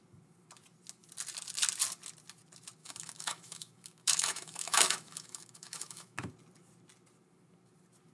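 Foil wrapper of a basketball trading-card pack being torn open and crinkled by hand, in a few short rustling bursts, with a soft knock about six seconds in.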